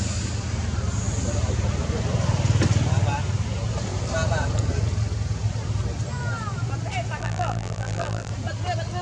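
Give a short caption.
Steady low engine-like rumble, with faint, unclear voices and chirps over it and a few sharp knocks.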